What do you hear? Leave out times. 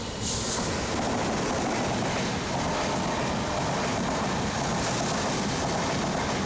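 Rajdhani Express passing at speed.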